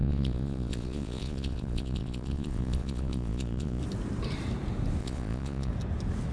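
Steady low rumble of wind and surf, with many light clicks and ticks from a fishing rod, reel and line being handled.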